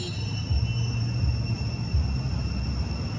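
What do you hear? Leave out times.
Steady high-pitched insect drone in the trees over a low rumble.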